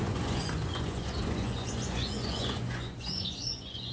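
Gouldian finches fluttering their wings around a wire cage, flushed by a hand reaching in to catch one. A few short high chirps come in the second half.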